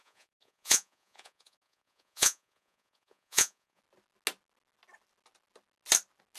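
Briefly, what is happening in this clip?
Cordless battery-powered brad nailer firing brad nails into door trim.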